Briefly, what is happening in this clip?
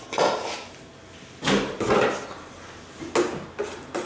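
A metal spoon clinking and scraping against the inside of a metal soup pot while egg soup is stirred, in a run of irregular clinks and short scrapes.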